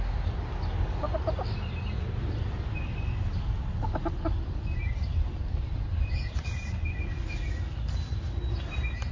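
A backyard hen clucking briefly, two short calls about a second and a half and four seconds in, over a low steady background rumble, with a few faint thin high chirps near the end.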